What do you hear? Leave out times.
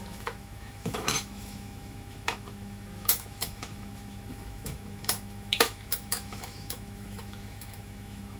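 Metal beaters clicking and knocking against a plastic electric hand whisk as they are fitted into its sockets, in a dozen or so short, irregular clicks. A faint steady hum runs underneath.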